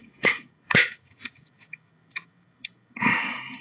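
Two sharp plastic snaps about half a second apart as the action figure's thrusters peg into place, followed by a few faint plastic handling ticks.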